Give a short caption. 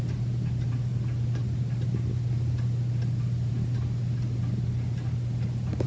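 Antique German pendulum wall clock ticking steadily over a steady low hum.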